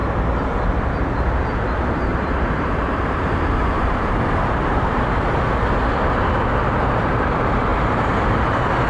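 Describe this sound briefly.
Busy street traffic: a continuous wash of passing cars with a low rumble, swelling and easing gently.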